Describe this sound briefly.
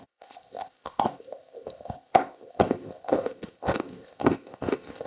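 Close-miked ASMR eating sounds: cream biscuits being bitten and chewed, with irregular crunching clicks throughout.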